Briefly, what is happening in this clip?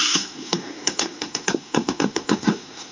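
Filter granules, a mix of ion-exchange resin beads and activated charcoal, poured and shaken out of a jug water-filter cartridge into a clear plastic tub, rattling and pattering as they land.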